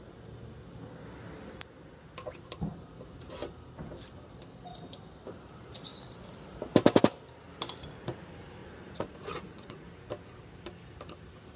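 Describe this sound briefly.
Metal parts and hand tools knocking and clicking against each other during bench work on a rice transplanter's rotor case. Irregular sharp knocks.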